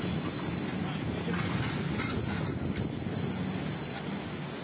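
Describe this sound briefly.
Strong storm wind blowing in a loud, steady rush, with a few scattered knocks and a thin, steady high whine over it.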